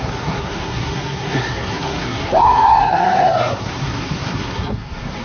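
Bumper boat's motor running steadily with water churning around the hull. About two seconds in, one loud high cry jumps up in pitch and slides slowly down over about a second.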